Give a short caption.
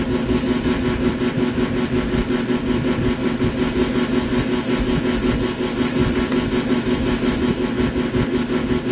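A steady machine hum with an even hiss above it, unchanging throughout.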